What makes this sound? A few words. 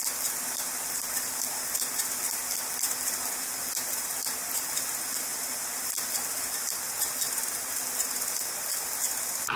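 computer keyboard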